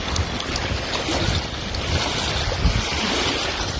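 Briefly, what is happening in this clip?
Wind buffeting a phone's microphone over a steady wash of small waves on a rocky shore.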